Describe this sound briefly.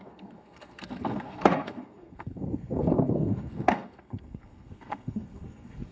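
Wooden planks and beams knocking and clattering as they are pulled from and dropped back onto a pile of wrecked timber.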